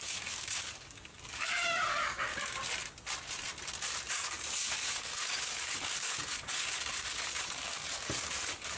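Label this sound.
aluminium foil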